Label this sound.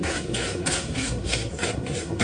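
hand mixing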